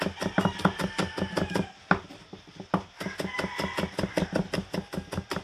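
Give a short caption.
Knife chopping onion on a cutting board.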